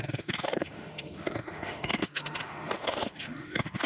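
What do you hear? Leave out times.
Claw hammer driving brass nails into two glued sheets of plywood: a run of sharp, irregular strikes with short pauses between them.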